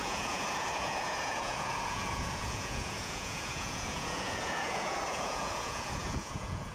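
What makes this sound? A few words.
freight train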